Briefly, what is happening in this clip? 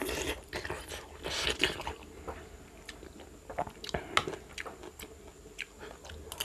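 A person eating close to the microphone: biting and chewing food, in a few noisy bursts with scattered short clicks between them.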